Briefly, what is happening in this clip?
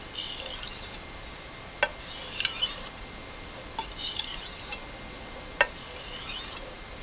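Wusthof chef's knife blade stroked back and forth across a fine 5000-grit Bob Kramer by Zwilling whetstone at the finishing stage of sharpening.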